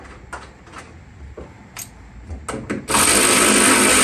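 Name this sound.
power drill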